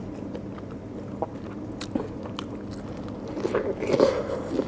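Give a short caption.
Close-miked eating of rice and mutton curry by hand: chewing and wet mouth sounds, fingers mixing and squishing rice, with scattered crunchy bites and clicks.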